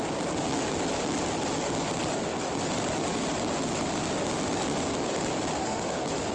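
A dense fireworks barrage: many shells bursting in quick succession, their bangs running together into one loud, continuous rumble.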